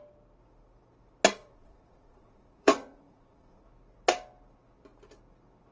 Sound effects > Objects / House appliances
METLImpt-Blue Snowball Microphone, CU Lunchbox Nicholas Judy TDC
Metal lunchbox impacts.
impact, Blue-brand, metal, lunchbox, Blue-Snowball